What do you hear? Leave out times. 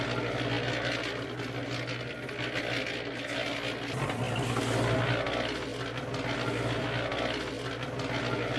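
Small electric motor of a miniature cement mixer running, turning its drum of wet cement.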